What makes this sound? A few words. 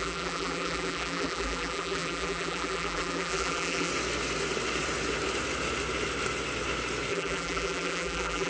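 frying pan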